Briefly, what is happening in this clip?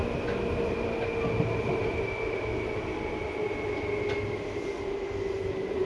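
Seibu 2000 series electric train running, heard from inside the car: the motor and gear whine falls steadily in pitch as the train slows, over a low rumble of wheels and rail-joint clicks.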